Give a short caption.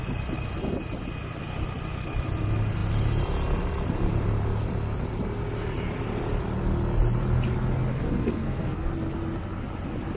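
The 500cc parallel-twin engine of a 1974 Triumph Trophy motorcycle running under way, over a steady rush of wind and road noise.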